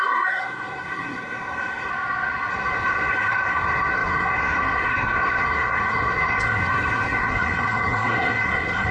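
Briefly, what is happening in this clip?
Dutch emergency vehicles' two-tone sirens, several sounding at once, over engine and traffic noise.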